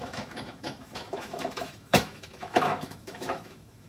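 Plastic cutting plates and an embossing folder being pulled out of a hand-cranked Big Shot machine and handled, with scattered small knocks and rustles and one sharp plastic clack a little after two seconds in.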